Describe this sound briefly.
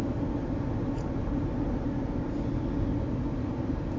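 Steady road noise inside a car cruising at highway speed: an even low rumble of tyres and engine heard from the cabin.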